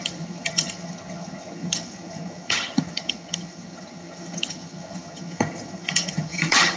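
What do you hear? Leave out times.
Wood fire crackling in a stove: irregular sharp snaps at uneven intervals, some much louder than others, over a steady low hum.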